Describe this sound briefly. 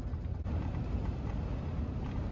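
A car driving on a gravel road, heard from inside.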